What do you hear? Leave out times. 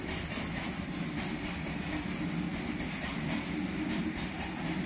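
Loaded hopper wagons of a goods train rolling past, loud and steady, the wheels rumbling and clattering on the rails.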